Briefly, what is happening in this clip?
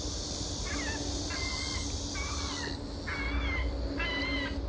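Summer cicada chorus.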